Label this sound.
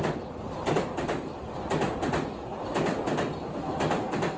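freight train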